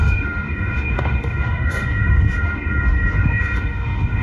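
Railroad grade-crossing warning bell ringing with quick, evenly repeated strikes, signalling an approaching train, over a steady low rumble.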